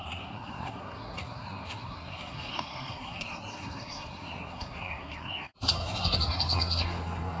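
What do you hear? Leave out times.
Wood duck ducklings peeping.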